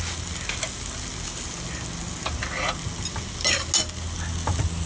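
Marinated meat sizzling on a barbecue grill as fat drips from the grilling pork intestines. Two sharp clicks come a little after three and a half seconds in.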